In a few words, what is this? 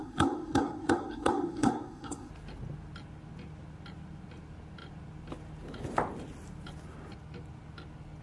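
clock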